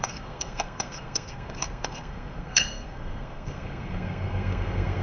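A metal spoon clinking against glass bowls, a quick run of sharp taps as grated lemon zest is knocked out of a small glass bowl into a glass mixing bowl. One louder, ringing clink comes about two and a half seconds in.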